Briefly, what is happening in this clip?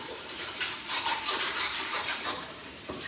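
A spoon stirring and scraping eba (garri cassava flakes being worked into a dough) in a pot.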